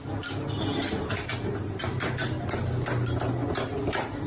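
Two metal spatulas chopping and scraping ice cream on a cold-stone steel slab, giving rapid, irregular clacks of metal on metal, several a second, over a steady low hum.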